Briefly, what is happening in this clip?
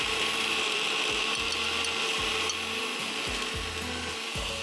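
Anex countertop blender running steadily, blending the frappuccino mix of coffee, milk and ice.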